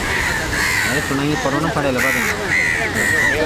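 Crows cawing repeatedly, a run of short harsh caws following one after another, over people talking.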